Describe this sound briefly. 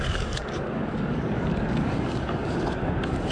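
A steady low rumble with scattered short clicks and scrapes as a magnet-fishing magnet, caked in mud and stones with rusty iron rods stuck to it, is hauled up on its rope and handled.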